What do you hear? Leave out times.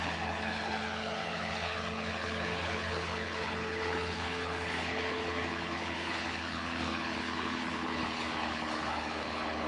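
Paramotor trike's engine and propeller running at take-off power, a steady loud drone as the trike runs, lifts off and climbs away.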